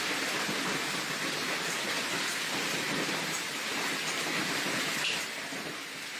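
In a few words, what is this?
hailstorm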